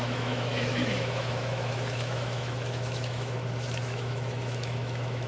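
Pot of seaweed soup boiling on the stove, with a steady low hum behind it.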